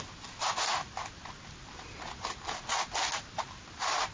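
Plastic pieces of a large 3D-printed dodecahedral twisty puzzle rasping as its faces are turned by hand, about five short scraping turns.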